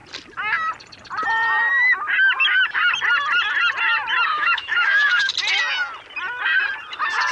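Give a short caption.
A flock of birds calling.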